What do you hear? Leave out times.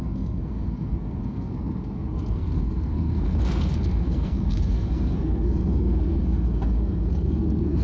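Cabin sound of a Boeing 737-800 heard from a window seat behind the wing during touchdown and rollout.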